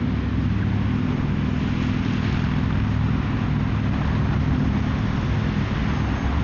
Corner of Alexandra Parade and Nicholson St, Carlton - Part 2 of peculiar places exhibition by Urban Initiatives; landscape architects and urban design consultants
landscape architecture, urban initiatives pty ltd, urban design, peculiar places
Carlton North VIC, Australia, 17 August 2010, 09:09